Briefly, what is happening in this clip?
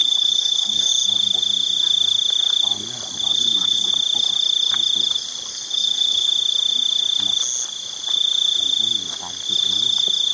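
Night insects.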